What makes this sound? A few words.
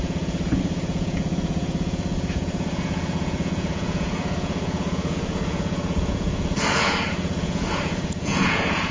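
welding machine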